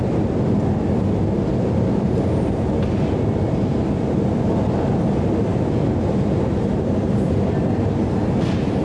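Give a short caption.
KONE inclined traction elevator cab in motion: a steady rumbling ride noise.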